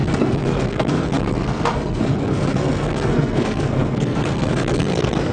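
Old Ford Escort van driven fast over a rough dirt track: a loud, steady rumble of engine and tyres with the body rattling, and a couple of sharp knocks in the first two seconds as it jolts. Very noisy.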